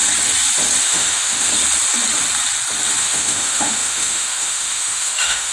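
Chopped vegetables sizzling steadily in hot oil in a metal kadhai while being stirred with a spatula.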